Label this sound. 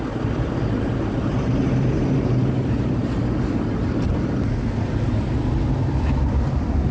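truck engine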